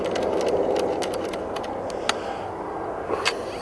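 Choke key screwing an improved-cylinder choke tube into the muzzle of a semi-automatic shotgun: a run of faint metallic ticks and scrapes, thinning out after about two seconds.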